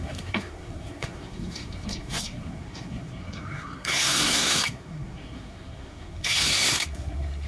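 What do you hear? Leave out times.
A few light wooden knocks as a stair tread is set in place.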